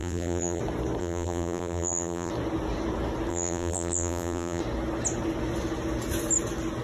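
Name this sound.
marmoset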